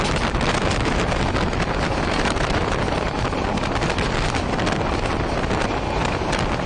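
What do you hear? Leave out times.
Wind buffeting the phone's microphone at the open door of a moving passenger train, over the steady running rumble of the train on the track.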